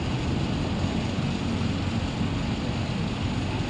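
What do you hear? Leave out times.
Coach bus diesel engine running low and steady as the bus creeps forward at walking pace.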